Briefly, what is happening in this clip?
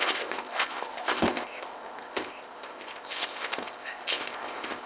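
Knocks and clatter of a loose board cover being worked off a window opening in an old vehicle's body and handled.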